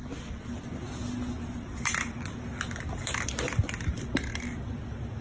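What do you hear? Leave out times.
An aerosol spray paint can sprays in bursts.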